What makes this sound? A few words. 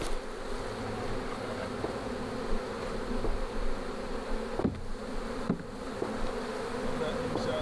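honeybees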